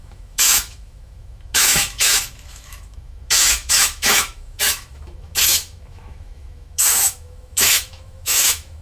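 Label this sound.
spray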